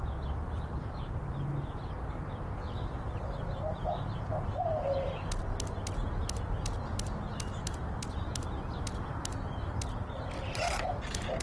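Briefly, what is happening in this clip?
Outdoor garden ambience.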